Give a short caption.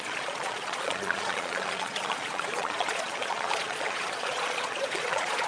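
Small waterfall with water splashing and trickling steadily, full of small, quick splashes.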